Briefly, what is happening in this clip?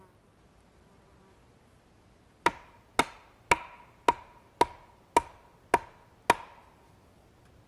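Wood-on-wood knocks.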